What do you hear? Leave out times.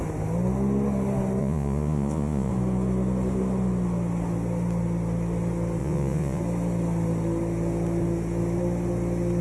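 Outboard motor on an inflatable boat running hard against whitewater as the boat climbs a rapid.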